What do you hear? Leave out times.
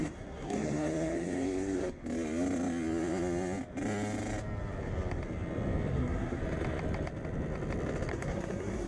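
Dirt bike engine revving hard and easing off again and again, its pitch climbing in repeated rises with brief drops between them as the rider works the throttle and gears.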